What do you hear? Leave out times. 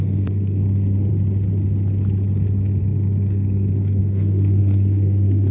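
Steady low drone of an airliner cabin in flight.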